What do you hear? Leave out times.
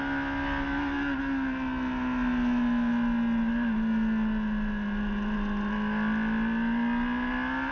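Honda CBR1000RR SP Fireblade's 999 cc inline-four engine running under way, heard from a camera mounted on the bike.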